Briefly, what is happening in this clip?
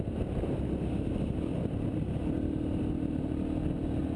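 Dirt bike engine running as the bike is ridden, its pitch stepping up and down several times with changes in speed.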